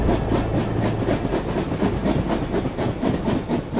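A train running fast over the rails, its wheels clattering in a quick, even rhythm of about five beats a second and slowly getting quieter.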